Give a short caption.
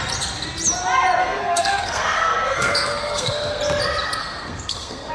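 Indoor basketball game: a basketball bouncing on the hardwood court, with players and spectators calling out in a large, echoing hall.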